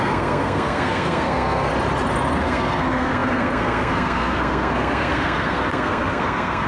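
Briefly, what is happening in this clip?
Feral cats meowing over a steady background of urban traffic noise.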